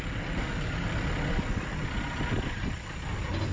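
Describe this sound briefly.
Mahindra Bolero safari jeep driving along a bumpy dirt track: engine running with the rumble of tyres on dirt.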